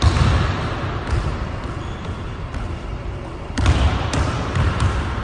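A basketball dribbled on a hardwood gym floor, bouncing repeatedly in a series of sharp thuds.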